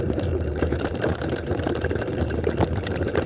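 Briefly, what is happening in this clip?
Mountain bike running down a dirt singletrack: a constant rumble of tyres over dirt and roots, with frequent sharp knocks and rattles from the bike over bumps.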